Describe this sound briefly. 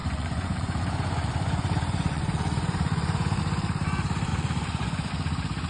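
Engines of small Lister narrow-gauge rail tractors chugging as they run along the track.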